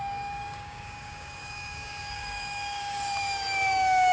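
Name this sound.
model jet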